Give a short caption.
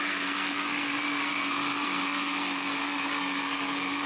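Cummins diesel engine of a Dodge pickup held at full throttle while pulling a weight sled: a loud, steady drone at constant high revs.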